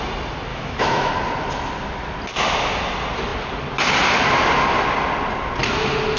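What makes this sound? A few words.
badminton racket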